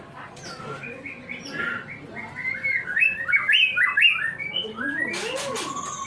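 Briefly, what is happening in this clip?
White-rumped shama (murai batu Medan) singing in full voice ('gacor'): a rapid, varied run of short whistled notes and chirps, with a few short clicks among them.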